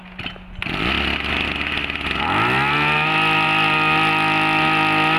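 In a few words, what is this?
brush cutter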